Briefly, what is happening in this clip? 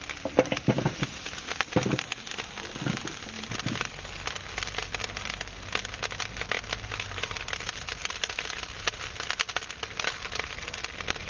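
Wood fire crackling and popping under a large metal cooking pot, a steady stream of irregular small snaps.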